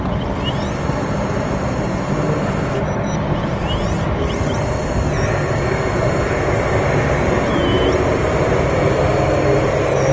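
Radio-controlled 8x8 model dump truck moving over dirt: short whines from its small electric motors and servos over a steady background noise. A low steady hum comes in near the end.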